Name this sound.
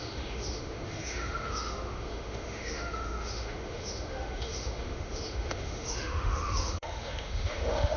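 rooster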